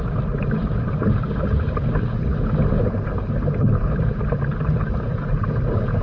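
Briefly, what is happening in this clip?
Water rushing and splashing along the hull of a Hobie Tandem Island trimaran under sail, with wind buffeting the microphone. A few sharp knocks stand out.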